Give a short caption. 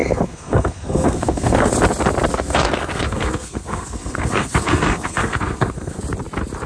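Wind buffeting the phone's microphone in loud, uneven gusts, heaviest in the low end.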